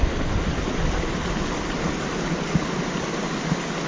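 Steady, unbroken hiss of water, either rain or flowing water, with no distinct drops or splashes standing out.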